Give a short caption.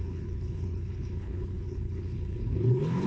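Porsche Panamera diesel fitted with a Maxhaust Active Sound Booster, its speaker-made sporty exhaust note idling steadily and revved in six short blips.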